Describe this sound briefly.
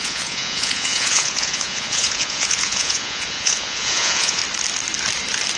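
Clear plastic packaging film crinkling as film-wrapped stacks of cups are handled: a dense, irregular crackle.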